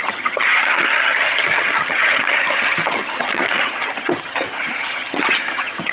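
Scattered knocks and thumps from people setting a cooler down and stepping about inside a small motorboat, over the steady hiss of an old film soundtrack.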